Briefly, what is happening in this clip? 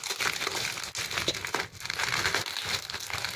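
Plastic bubble wrap crinkling and crackling as it is pulled and unwrapped by hand from a small box, a continuous busy rustle.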